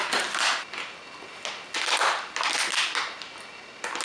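Clear plastic snack bag crinkling in short bursts as it is picked up and handled, with a sharp click near the end.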